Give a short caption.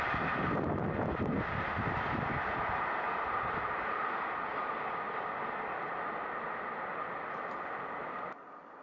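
Freight train of tank wagons passing close by.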